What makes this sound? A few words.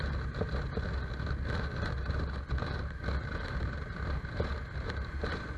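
motorcycle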